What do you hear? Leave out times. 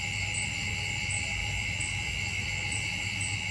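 Steady chorus of insects in the trees: a continuous shrill drone with a faster, evenly pulsing high call over it, and a low rumble underneath.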